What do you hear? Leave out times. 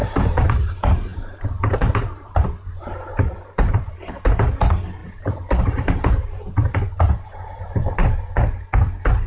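Typing on a computer keyboard: irregular runs of keystrokes with short pauses between words.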